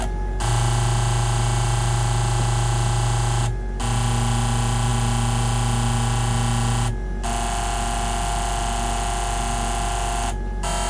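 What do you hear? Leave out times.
Mazdaspeed3 2.3 DISI direct fuel injectors buzzing as an injector test bench pulses them rapidly one at a time for a spray-pattern test.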